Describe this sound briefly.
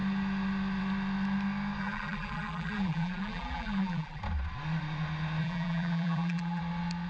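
BMW S1000RR inline-four engine heard from on board while riding, its pitch rising and falling with the throttle through gear changes.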